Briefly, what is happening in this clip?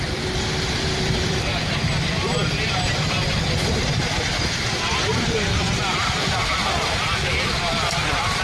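SUVs of a police convoy driving past on a road, engines running with a steady low rumble.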